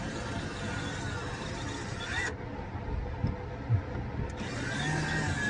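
Cordless drill whining as it bores small pilot holes into the wood overhead. It runs in short spurts, then in a longer run near the end.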